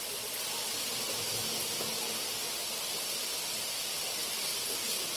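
Chaklis deep-frying in a kadhai of hot oil: a steady, even sizzle from the vigorously bubbling oil.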